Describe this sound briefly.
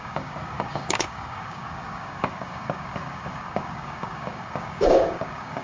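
Light taps and clicks of a stylus writing on a large touchscreen whiteboard, with a few louder knocks.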